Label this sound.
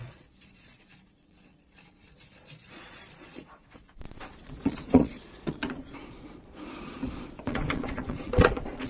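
wood lathe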